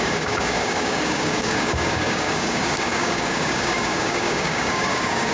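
Meat sizzling on a charcoal table grill under a copper extraction hood, with the hood's steady rushing hum. A couple of light clicks of tableware sound about a second and two seconds in.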